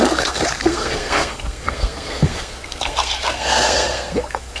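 Water splashing and sloshing at the side of a boat as a small hooked musky is brought in and netted, with scattered small clicks and knocks of handling gear. A longer spell of splashing comes near the end.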